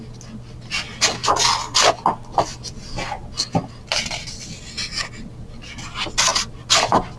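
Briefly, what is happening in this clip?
Pages of a large softcover coloring book being turned and smoothed by hand.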